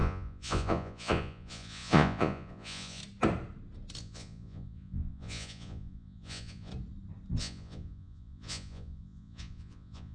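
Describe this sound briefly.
Socket ratchet on an extension clicking in quick irregular strokes as bolts are run in on an engine cover.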